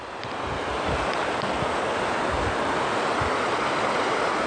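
Rushing water from the dam, a steady rushing noise that grows louder over the first second and then holds, with a few faint clicks.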